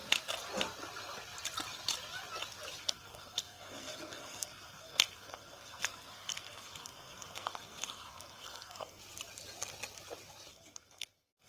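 Close-miked eating sounds: fingers scraping and tapping a stainless steel plate, rumali roti tearing, and chewing, heard as irregular sharp wet clicks and smacks. A brief dropout to silence near the end.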